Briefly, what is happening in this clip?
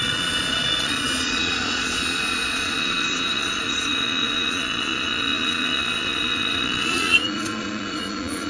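Radio-controlled Hitachi ZX870 scale excavator's electric motors running with a steady high-pitched whine while it digs.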